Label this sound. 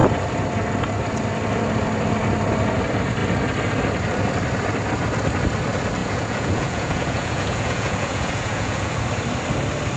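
wind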